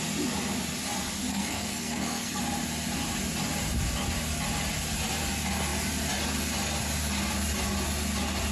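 Steam locomotive standing at the head of its train, hissing steam steadily over a low steady hum, with a few faint clicks in the second half.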